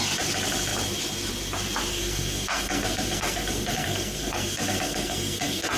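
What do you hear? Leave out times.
7-Up heating with garlic and cooking oil in a nonstick wok, sizzling with a soft hiss and irregular pops and clicks as a wooden spatula stirs through it. It is being brought to a gentle boil.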